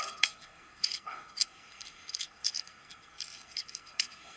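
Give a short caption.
A small metal soil scoop scraping and scooping gritty potting soil from a plastic tray, the soil pattering into a pot in many short, scratchy bursts.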